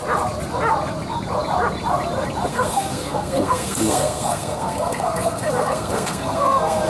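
Chickens clucking faintly, many short calls scattered throughout, over low outdoor ambience.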